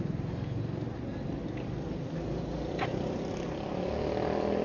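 A steady engine rumble from a passing vehicle, growing louder toward the end, with one short click about three seconds in.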